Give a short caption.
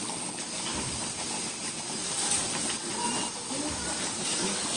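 Prawn sambal simmering in a metal wok over a gas burner, a steady bubbling hiss.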